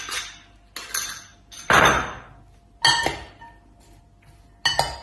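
Metal salad servers clinking against a glass mixing bowl as a cabbage-and-apple slaw is tossed with dressing: about five separate clinks roughly a second apart, the loudest about two seconds in.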